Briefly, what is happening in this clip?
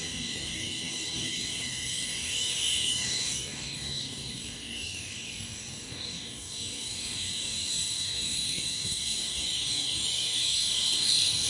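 Helimax Blackhawk RC scale helicopter in flight: a high-pitched motor and rotor whine whose pitch wavers and whose loudness swells and fades as the helicopter moves about the sky.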